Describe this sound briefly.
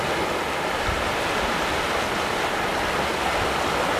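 Sea waves washing over shoreline rocks: a steady surf hiss, with a couple of brief low wind bumps on the microphone.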